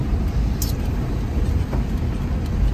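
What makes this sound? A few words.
car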